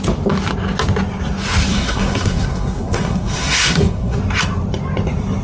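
Hands handling a CD's cardboard sleeve, printed cards and plastic wrapper: paper and plastic rustling with scattered light clicks and taps, and a longer rustle about two-thirds of the way through as the disc is taken out.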